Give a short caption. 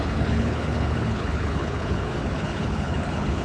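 Red double-decker buses moving slowly through a bus station.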